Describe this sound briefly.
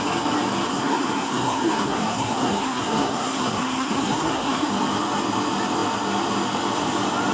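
Used-oil burner stove burning with a blue flame: a steady, even rushing noise with a faint steady hum running through it.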